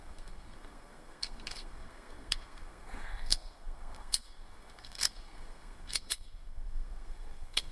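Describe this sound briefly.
Llama XV Especial .22 LR pistol firing a string of shots at an uneven pace, sometimes two in quick succession.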